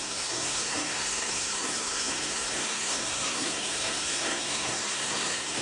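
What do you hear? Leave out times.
Steady hiss of steam from a standing LMS Black Five 4-6-0 steam locomotive, 45407 'The Lancashire Fusilier', simmering at rest.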